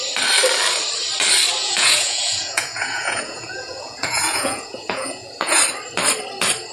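A metal spoon scraping diced pork lung and heart off a cutting board into an aluminium pot, with repeated sharp clinks and knocks against the pot and board. A steady hiss of the meat sizzling in the sautéing pot runs underneath.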